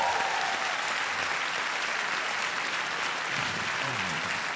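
Large seated audience applauding steadily.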